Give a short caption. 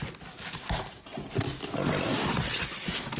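Cardboard shipping box being opened by hand: packing tape tearing and cardboard flaps rustling.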